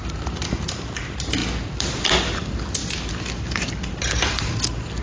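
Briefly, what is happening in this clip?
Slime being squeezed, poked and pulled apart by hand, making a run of sticky clicks and pops, some sharp and loud, others soft.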